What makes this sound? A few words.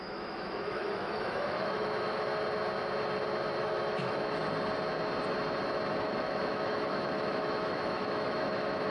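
lathe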